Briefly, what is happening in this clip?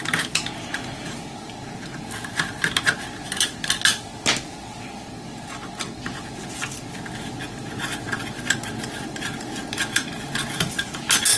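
Scattered small metallic clicks and ticks of a screwdriver and hands working the screws of the metal module cover on a Bosch HEI distributor.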